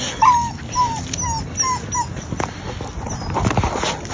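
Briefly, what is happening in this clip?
A puppy whimpering.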